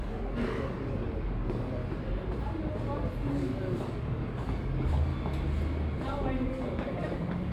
Borbeck - Mitte, Essen, Deutschland - essen, borbeck, station
Am Bahnhof Essen Borbeck. Der Klang von Schritten auf der Treppe zum Bahnsteig. Ein Zug kommt an - ein Mädchen singt, Stimmen und Schritte.
At the station Essen Borbeck. The sound of steps at the stairways to the platform. A train arrives - a girlcomes singing, steps and voices.
Projekt - Stadtklang//: Hörorte - topographic field recordings and social ambiences